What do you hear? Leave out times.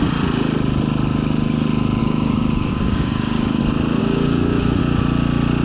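Small gas engine of a garden tiller running steadily under load as its tines churn the soil of a raised bed, the engine note shifting a little as it digs in.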